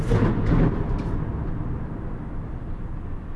Hayange, France - Inside the bridge
Inside the concrete viaduct overlooking the Hayange town. Traffic-related shocks are very violent. This is the expansion joint of the bridge.
9 February 2019